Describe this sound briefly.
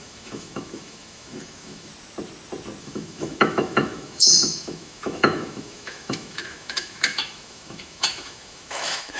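Scattered light clicks, taps and metallic clinks of disc brake parts being handled at the caliper.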